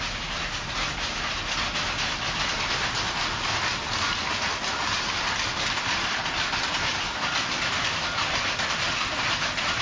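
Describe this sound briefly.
Mechanical silk-weaving looms clattering in a rapid, continuous rhythm, the sound of Tango chirimen crepe being woven.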